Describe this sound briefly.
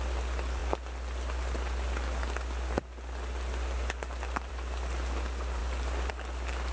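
Rain falling on a photo blind: a steady hiss of drops with many sharp individual drop hits, over a steady low rumble.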